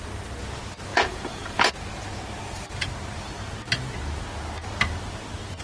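Two sharp metal clicks just over a second and just under one and a half seconds in, then three fainter ticks spaced about a second apart. The sounds come from a screwdriver and steel parts being handled against a lever-action rifle's receiver as its hammer pivot screw is taken out.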